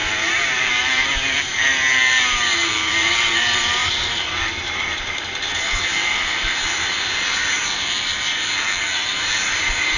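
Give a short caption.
Onboard sound of a small two-stroke racing motorcycle, its engine revving up and down and its pitch rising and falling through corners and gear changes, with other bikes running close by and wind buffeting the microphone.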